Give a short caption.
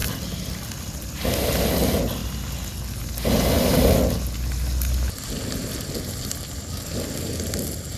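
Grasshoppers frying in a metal wok, sizzling.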